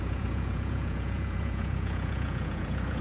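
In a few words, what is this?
tractor engine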